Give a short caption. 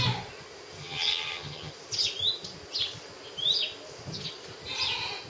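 Outdoor animal sounds.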